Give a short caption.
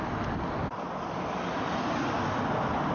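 Street traffic.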